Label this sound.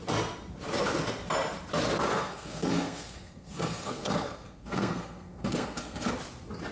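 vent pipe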